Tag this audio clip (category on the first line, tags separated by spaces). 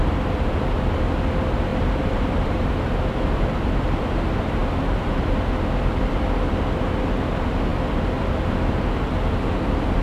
Sound effects > Other mechanisms, engines, machines
airflow household machine foley humming fan home hum